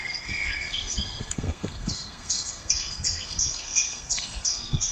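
Small songbirds calling and singing, with one bird repeating a quick series of short high notes, about three or four a second, from about two seconds in to near the end. A few soft low knocks and rustles sound close by.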